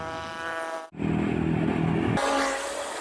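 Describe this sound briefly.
Vehicle engines and traffic on a steep road.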